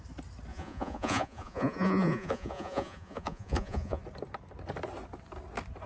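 Plastic clicks and snaps as a truck's plastic side-mirror cap is pried off its retaining tabs with a plastic trim tool. A sharp snap comes about half a second in, followed by several smaller clicks and handling rustle.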